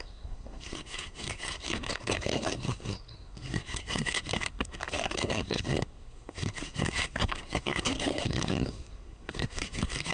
A piece of wood is rubbed and then banged on another piece of wood